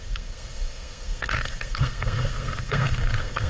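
A skier shifting about in soft snow on a helmet camera: scattered scrapes and crunches, a quick cluster of them about halfway in and a few more near the end, over a low rumble on the microphone.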